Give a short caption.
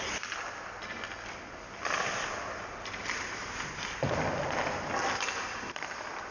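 Ice hockey skates scraping and cutting across the ice.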